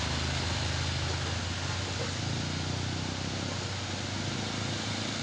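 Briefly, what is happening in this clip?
Intercooler diesel engine of a heavy truck hauling a trailer of concrete poles, running hard at full power up a steep climb.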